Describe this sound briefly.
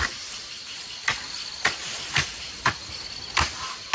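Rhythmic chopping.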